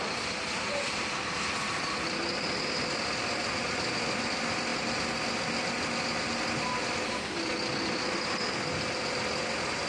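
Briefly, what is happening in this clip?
Hook-loader truck's engine and hydraulic system running steadily as its arm tilts a large garbage container upright, with a constant high whine over the engine noise.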